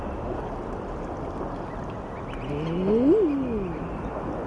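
Low moaning animal calls, each rising and then falling in pitch over about a second, one right at the start and a louder one about two and a half seconds in, over a steady background hiss.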